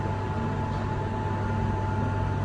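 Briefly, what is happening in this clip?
Schindler 3000 traction elevator car travelling down: a steady low hum and a steady whine under a haze of air and ride noise.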